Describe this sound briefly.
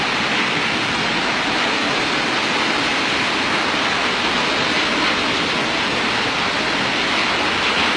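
Heavy rain pouring down in a windstorm, a steady hiss.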